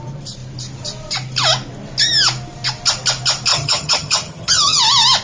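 Indian ringneck parakeet calling: a few short chirps that drop in pitch, then a quick run of about eight sharp chirps, ending in a wavering, warbling trill about four and a half seconds in.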